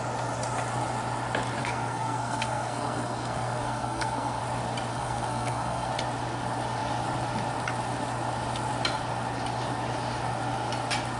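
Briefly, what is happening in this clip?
Pork pieces (samgyeopsal, makchang) sizzling on a coal-briquette tabletop grill, a steady sizzle with scattered small pops of spitting fat over a constant low hum.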